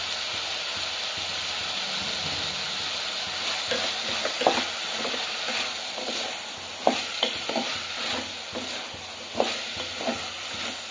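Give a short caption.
Chopped vegetables sizzling in hot oil in an aluminium pressure cooker while a wooden spatula stirs and scrapes them, with frequent light knocks against the pan.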